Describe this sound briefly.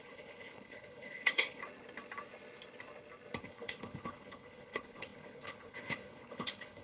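Light metal clicks and ticks, a dozen or so at irregular spacing, as a screw-type rivet press is turned and shifted against a toy truck's pressed-steel bumper and grille.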